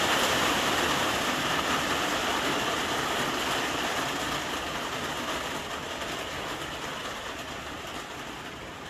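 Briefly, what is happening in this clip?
Rain falling on a small greenhouse, a steady even hiss with no separate drops standing out.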